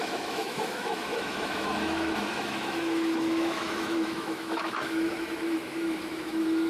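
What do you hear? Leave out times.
A four-wheel-drive SUV's engine running as the vehicle crawls slowly across grass on a dirt track, with a steady drone and a couple of light knocks.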